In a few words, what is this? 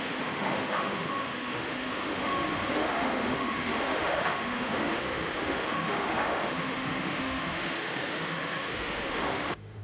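vacuum cleaner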